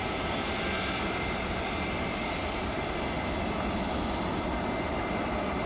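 Airbus A321-200 airliner's jet engines running at low power as it taxis, a steady, even noise that neither rises nor falls.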